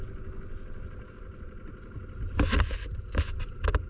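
A small boat's outboard motor running steadily at low speed. Loud bursts of noise come about two and a half seconds in and again near the end, as a round crab trap is thrown and handled on the bow.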